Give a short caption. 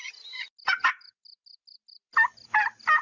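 Domestic turkey toms gobbling in long, fast rattling runs.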